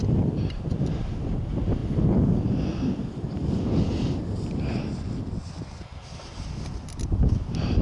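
Wind buffeting the microphone in uneven gusts, loudest about seven and a half seconds in, with a few short clicks near the end.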